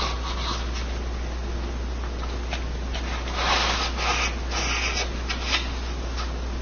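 Hands pressing and rubbing a small glued crown-molding trim piece into place: irregular scratchy rubbing and small clicks, busiest in the middle, over a steady low hum.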